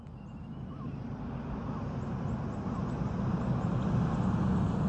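Pickup truck coming along the road, its engine and tyre noise building steadily to a peak as it passes near the end. A few faint bird chirps in the first half.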